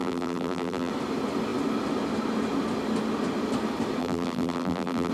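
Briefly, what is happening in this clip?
Freight train of open-top coal wagons rolling past: a steady rumble of steel wheels on the rails.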